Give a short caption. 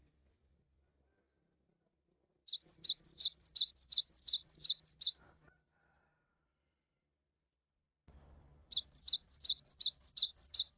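Cinereous tit (gelatik batu) singing loudly.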